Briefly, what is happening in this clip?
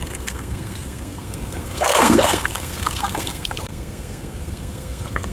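Hands splashing and groping in shallow muddy water among grass, with short irregular splashes.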